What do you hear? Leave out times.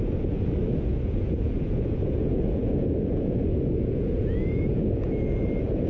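Steady wind noise rushing over the microphone in flight, a loud low rumble. A few faint, short rising chirps come through now and then.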